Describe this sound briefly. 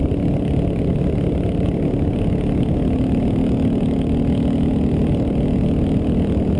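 Honda XR650L's air-cooled single-cylinder four-stroke engine running at a steady cruise, its pitch rising and falling a little with the throttle, mixed with wind and road rush.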